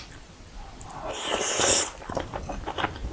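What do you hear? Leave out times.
Close-miked wet chewing of jajangmyeon (black bean sauce noodles).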